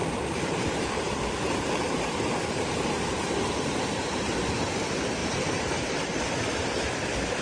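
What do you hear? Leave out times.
Fast mountain stream rushing over rocks and small rapids, a steady whitewater rush.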